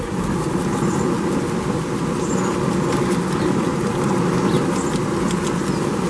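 Broth simmering in a paella pan on a gas grill: a steady rush from the burners and the boil, with small crackling pops and faint clicks. Faint high chirps recur about once a second.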